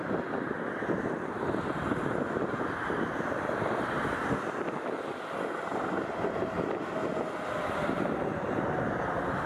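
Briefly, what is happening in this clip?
Helicopter rotors and turbine engines running close by, with strong gusty wind on the microphone. A steady low hum in the first part gives way to rougher, rushing noise.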